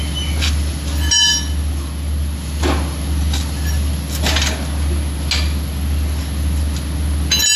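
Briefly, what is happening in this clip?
Metal tools clinking on metal.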